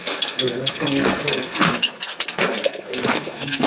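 Irregular clicks, knocks and scuffs of people moving over a rocky floor, with faint voices in the background.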